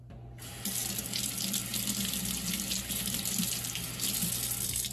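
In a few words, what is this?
faucet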